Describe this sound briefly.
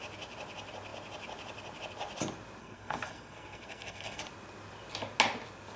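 Flat paintbrush working on watercolour paper: a faint, fast scratching, broken by several short, louder swishes.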